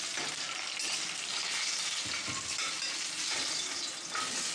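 Food sizzling in hot oil in a pan while it is stirred, the spatula scraping the pan in irregular strokes.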